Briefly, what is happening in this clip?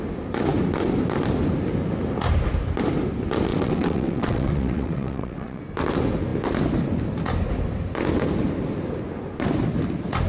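Aerial firework shells bursting in a display.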